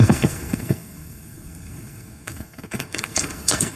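A few small metallic clicks and taps of a metal bracket and screws being handled while the screws are started by hand, a short cluster at the start and a few more near the end, otherwise quiet.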